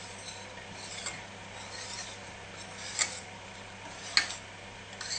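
Wire balloon whisk stirring whipped egg whites into cream cheese batter in a stainless steel bowl. Its wires scrape and tick against the metal bowl in short strokes, about half a dozen at uneven intervals.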